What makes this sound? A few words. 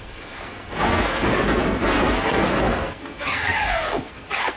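bedding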